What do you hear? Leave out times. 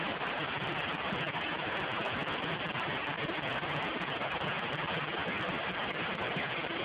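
Wood-screw slotting machine running steadily as it slots the points of wood screws: a loud, continuous mechanical noise with a low hum underneath.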